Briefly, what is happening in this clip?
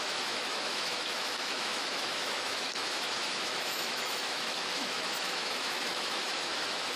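Heavy rain pouring steadily, an even hiss.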